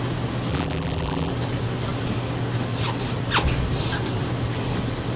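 Cotton-tipped stick rubbing and scratching inside a metal camera shutter case as its water stains are cleaned off. It gives faint scratchy strokes, with a couple of short squeaks in the middle, over a steady low hum.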